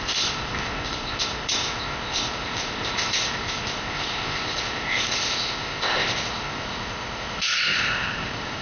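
Scattered light clicks and scrapes as the rods of a new octagon kennel are adjusted by hand, with one sharper, louder knock about seven and a half seconds in.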